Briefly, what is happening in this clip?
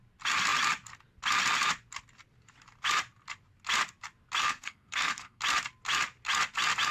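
Nerf Rapidstrike blaster's motors running in bursts as it fires.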